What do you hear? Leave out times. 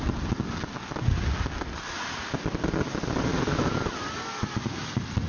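Fireworks display going off close by.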